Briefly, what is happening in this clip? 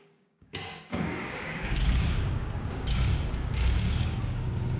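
A few knocks and clunks as a man climbs onto a Case 430 tractor by its step.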